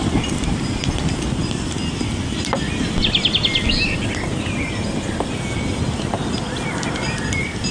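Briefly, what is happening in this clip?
Outdoor ambience: a steady low background hiss with birds chirping a few times.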